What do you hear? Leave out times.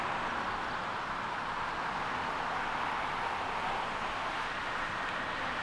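Jet airliner's engines on the landing rollout: a steady rushing roar that slowly fades as the aircraft runs down the runway.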